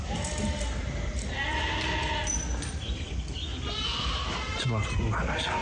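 Sheep bleating: about three drawn-out bleats, fairly faint, over low background noise.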